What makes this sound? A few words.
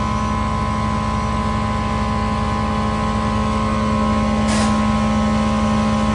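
machinery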